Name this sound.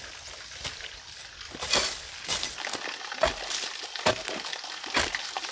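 knocks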